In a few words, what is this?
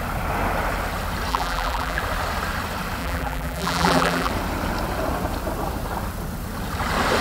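ocean waves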